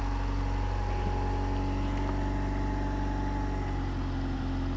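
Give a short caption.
Four-cylinder engine of a 1990–93 Honda Accord (CB7) coupe idling steadily, shortly after a cold start.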